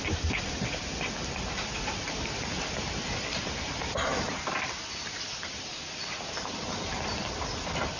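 Cat chewing and licking at a treat held in fingers: a run of small irregular crackling clicks, with one louder brief noise about three and a half seconds in.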